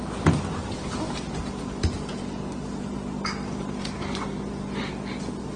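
Light knocks and ticks from a plastic toy shopping cart being pushed over a hardwood floor, over a steady low hum. The two sharpest knocks come about half a second and two seconds in.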